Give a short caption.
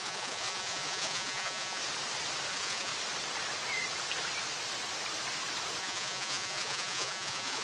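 Steady sound of flowing, falling water.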